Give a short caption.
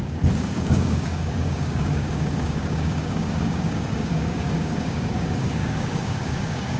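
Neman 5201 city bus heard from inside the cabin.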